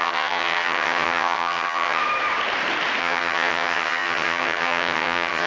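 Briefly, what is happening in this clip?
Audience applauding steadily.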